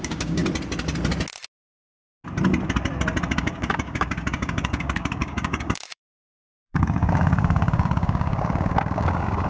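Custom motorcycle engines running at idle and low revs, with the steady rapid pulse of their exhausts, in three short stretches cut off abruptly by brief silences; in the last stretch the bikes are pulling away.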